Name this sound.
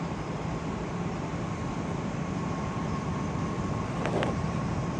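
traffic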